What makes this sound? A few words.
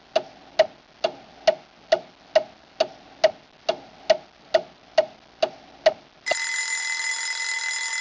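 clock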